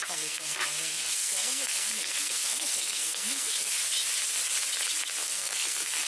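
Shredded dried squid and dried scallop sizzling steadily in hot oil in a wok, stirred with a long spatula.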